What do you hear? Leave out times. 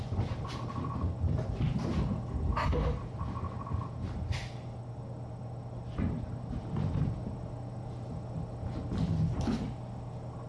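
Irregular knocks, bumps and scuffles from kittens running, jumping and wrestling around a playroom, over a steady low hum.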